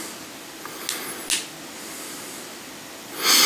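Two sharp clicks about half a second in, less than half a second apart: the switch of a UV curing flashlight being pressed on. Near the end, a short breath-like hiss.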